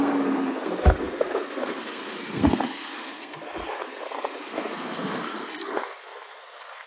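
Wind noise from riding a motorcycle: a steady rush of air over the microphone with irregular low thumps of buffeting, easing off for a moment near the end.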